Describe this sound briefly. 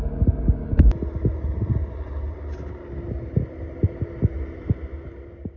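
Nissan GT-R's twin-turbo V6 running at idle with a deep, throbbing exhaust note. It flares briefly in pitch just after the sound begins.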